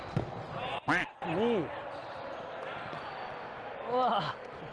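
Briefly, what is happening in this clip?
A volleyball rally.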